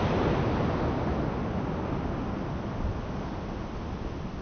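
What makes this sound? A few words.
surf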